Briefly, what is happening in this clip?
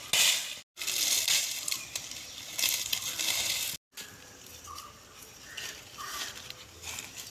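Dry firewood sticks and dried coconut fronds crackling and snapping as they are handled and dragged.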